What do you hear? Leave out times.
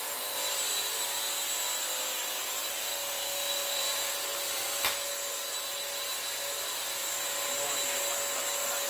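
Bissell CrossWave wet-dry mop vac running steadily over a tile floor, its motor giving a constant whine over the rush of suction, with a couple of brief knocks.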